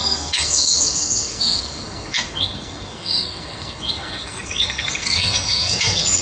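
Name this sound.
songbird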